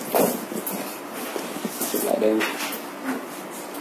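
Chalk drawing on a blackboard: a sharp tap about a third of a second in, then light scratchy strokes. A short low voiced murmur comes about halfway through.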